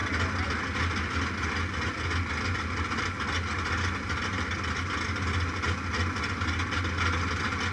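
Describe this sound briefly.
Motorcycle engine idling steadily with an even low hum and no revving.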